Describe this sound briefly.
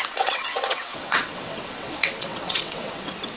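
Boiled peanut shells being cracked open by hand and the peanuts chewed: scattered sharp clicks and crackles at an uneven pace, fairly quiet.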